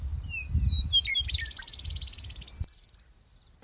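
Birds singing outdoors: clear whistled notes, then a rapid trill and a buzzier, higher trill about three seconds in, over a low rumble that drops away near the end.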